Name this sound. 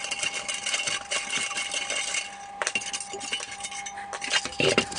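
metal parts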